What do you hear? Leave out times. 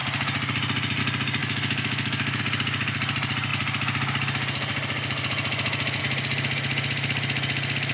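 Yamaha R15 V3's single-cylinder four-stroke engine running just after a start.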